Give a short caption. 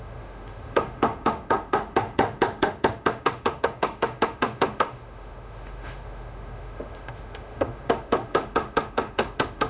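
Small hammer tapping a steel punch against the key of an engine shaft clamped in a bench vise, to drive the key out. It gives a few single taps.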